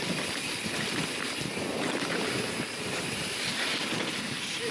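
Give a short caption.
Mountain bike, a YT Jeffsy 27, riding fast down a dirt flow trail: wind rushing on the camera microphone over the hum of knobby tyres on dirt, with many small clicks and rattles from the bike over bumps.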